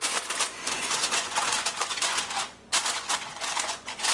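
Aluminium foil crinkling and crackling as it is stretched over a baking pan and pressed down around the rim: a dense run of rapid crackles, with a brief pause just before three seconds in.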